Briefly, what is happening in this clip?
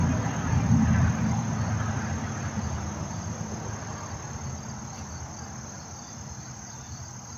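Crickets chirping in a steady high trill.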